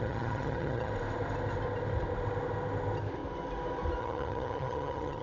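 Conventional metal lathe running, spinning a stainless steel tube, with a steady hum and whine. Its low rumble drops away about three seconds in.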